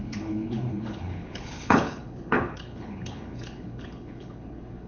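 A small plate set down on the table with a sharp clink about two seconds in, then a lighter knock about half a second later, among faint eating clicks.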